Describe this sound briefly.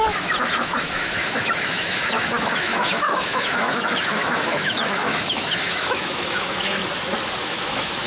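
A flock of domestic chickens, hens and roosters, clucking in short, scattered calls as they feed.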